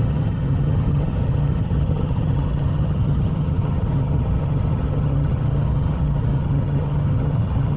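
Steady road and engine noise inside the cabin of a moving vehicle, mostly a low rumble that stays even throughout.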